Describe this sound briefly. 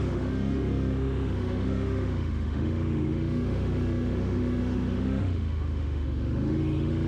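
Can-Am Outlander 850 ATV's V-twin engine running on the trail, its pitch rising and falling as the throttle is opened and eased off.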